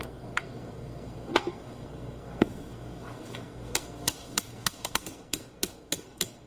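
Stand mixer's wire whisk attachment knocking against a stainless steel mixing bowl: a few scattered taps, then a quick run of about a dozen sharp metallic clicks in the second half.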